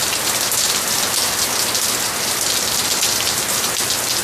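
Steady hiss of water with a fine crackle of many tiny ticks, like water rippling or rain pattering.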